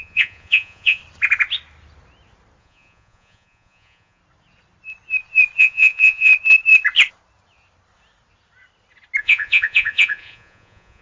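Cat chattering: three bursts of rapid, high, staccato chirps, about five to six a second, the middle burst the longest. This is the chatter a cat makes while fixed on birds or other prey it sees.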